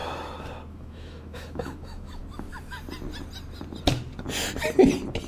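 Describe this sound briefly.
A person's voice without words.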